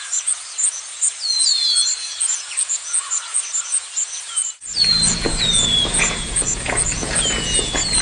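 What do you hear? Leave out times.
Rainforest ambience.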